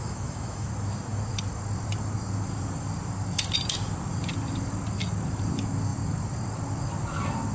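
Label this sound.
winch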